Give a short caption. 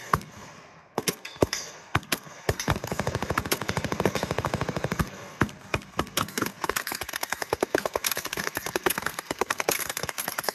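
Gunfire at a shooting range.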